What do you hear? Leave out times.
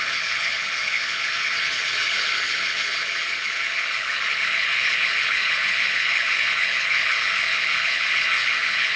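Sound decoder of a Piko H0 model of the DR class 118 diesel locomotive playing the diesel engine running steadily through the model's small speaker.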